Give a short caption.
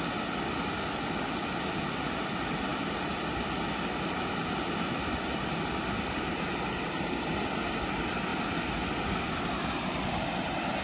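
Water pouring over a small curved concrete weir into a stream.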